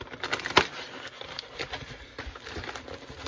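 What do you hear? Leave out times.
A cardboard box being opened by hand.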